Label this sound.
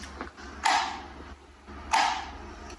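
desk fan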